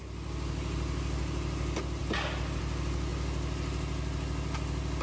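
A nearby vehicle's engine comes in right at the start and settles into a steady idle. A few sharp clicks sound over it about two seconds in and again near the end.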